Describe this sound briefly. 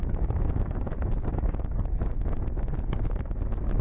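Trane XL20i heat pump's outdoor unit running in cooling mode.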